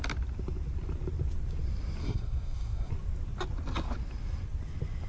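Wind rumbling on the microphone, with a few sharp plastic clicks and knocks, two of them close together about three and a half seconds in, as the pressure washer's detergent bottle is unclipped and handled.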